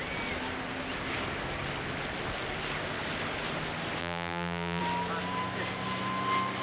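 P-51D Mustang's Packard Merlin V-12 engine droning high overhead through an aerobatic manoeuvre, faint under steady wind and surf noise. The engine note comes through more strongly, with a slowly rising whine, from about halfway through.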